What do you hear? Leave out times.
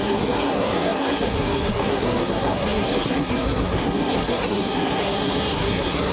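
Norfolk Southern freight train passing close by.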